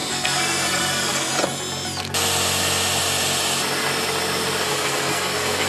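Power drills boring into a steel bracket plate. First a cordless drill runs steadily; then, after an abrupt change about two seconds in, a magnetic drill's motor runs steadily as its bit cuts through the steel.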